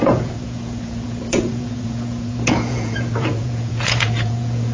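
A few light, scattered metal clicks and taps from a torque wrench and the 61SA tightening tool being worked on the 61SALP fill adapter, over a steady low hum.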